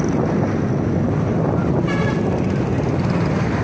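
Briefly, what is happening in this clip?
Steady rush of wind and road noise from a Suzuki Smash 115 underbone motorcycle riding at speed.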